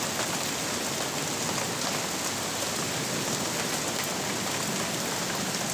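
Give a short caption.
Steady rain falling during a thunderstorm.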